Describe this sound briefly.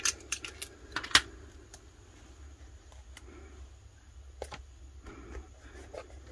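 Paper and card pieces handled by hand on a journal page: irregular small clicks, taps and rustles as the cut-outs are moved and tucked into place.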